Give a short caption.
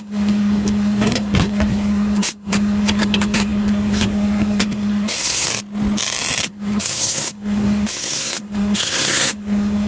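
Wire-feed (MIG) welder laying short beads on steel tubing.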